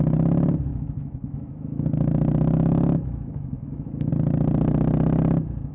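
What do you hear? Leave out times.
Kawasaki W650 air-cooled vertical-twin engine through a short Yamato Stainless Caburton muffler, riding under load. There are two long throttle pulls, a steadier stretch.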